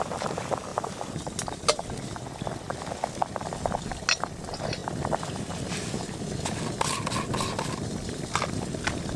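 A pot of spinach at a full boil over a wood fire, bubbling and hissing steadily, with scattered sharp clicks and ticks throughout.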